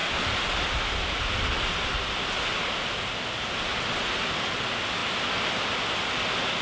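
Heavy rain falling steadily, an even hiss from the tail of a hurricane passing over.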